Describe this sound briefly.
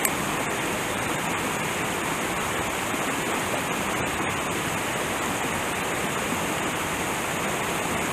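Small mountain brook rushing over rocks and little cascades: a steady wash of running water.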